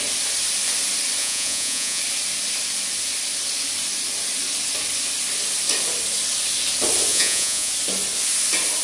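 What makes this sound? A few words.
frying pan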